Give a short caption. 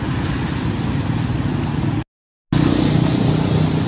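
Steady road traffic noise.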